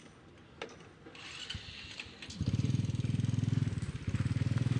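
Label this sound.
engine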